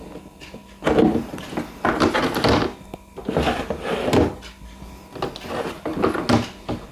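Plastic drawer of a stacking storage cabinet being slid out and pushed back in, with a series of hollow plastic knocks and clatters, the sharpest about one, two and a half, four and a half and six and a half seconds in.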